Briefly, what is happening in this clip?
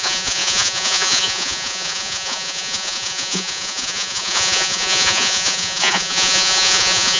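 Sliced red onions sizzling in hot oil in a stainless steel pot, the sizzle starting suddenly as they go in. A wooden spatula stirs them, knocking against the pot now and then.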